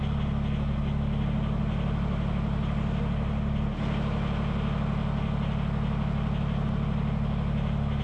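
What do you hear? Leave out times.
Engine idling steadily with a deep, low hum.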